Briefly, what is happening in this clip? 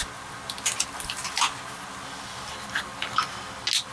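Hand work with leather and tools on a cutting mat.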